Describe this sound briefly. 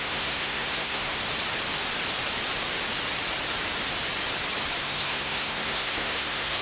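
Loud, steady white-noise static hiss, even and unchanging throughout, strongest in the high frequencies.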